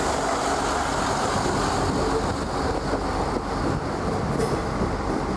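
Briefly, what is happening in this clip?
Irish Rail 29000 class diesel multiple units running slowly through the station throat, with the steady drone of their diesel engines and the rumble of wheels on the rails. The engine note steps up and down several times.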